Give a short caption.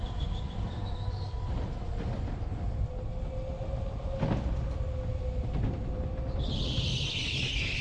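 Electric go-kart motor whining, its pitch rising and falling with speed, over a steady rumble from the kart on the track. Short bursts of tyre squeal come about half a dozen times as the kart goes through corners.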